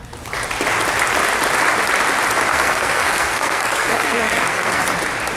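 Audience applauding, starting about half a second in and holding steady, for a graduate who has just been called to cross the stage.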